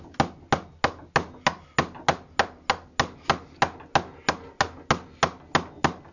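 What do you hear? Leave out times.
Claw hammer blows driving a steel axle and a laminated wooden sanding drum together. A few light knocks come first.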